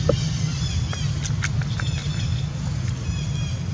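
Many short, high-pitched animal chirps and squeaks, with a few clicks, over a steady low rumble.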